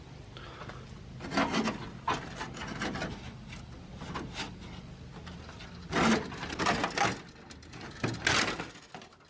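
Irregular wooden knocks, scrapes and rubs from handling the wall panels and fittings of an abandoned caravan with a gloved hand, with one sharper knock about eight seconds in.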